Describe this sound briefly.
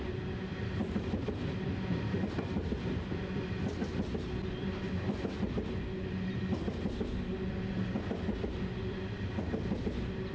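A loaded coal train's hopper wagons rolling past on steel wheels, with a steady rail noise broken by regular clusters of clicks as the wheelsets cross rail joints.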